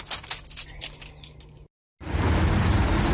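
A handful of light clicks and jangles, then, after a short dropout, steady outdoor background noise with a low rumble.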